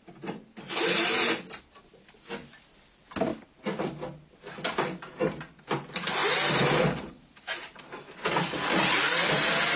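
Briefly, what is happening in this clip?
Cordless drill running in several bursts.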